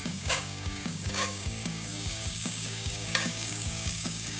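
Sliced bell peppers and onions sizzling in a hot cast iron skillet with butter, stirred and tossed with metal tongs that clack against the pan now and then.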